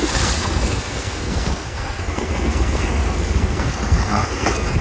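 Choppy sea waves washing against a concrete seawall and rocks, with wind buffeting the microphone in a steady low rumble.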